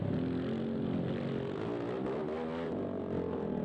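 TVS Apache RTR motorcycle engine revving under a stunt rider, its pitch wavering with the throttle and then rising sharply about two and a half seconds in.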